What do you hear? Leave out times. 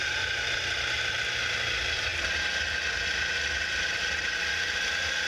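Air-cooled 1200cc Volkswagen flat-four of a Formula Vee race car at speed, heard onboard over a steady rush of wind noise.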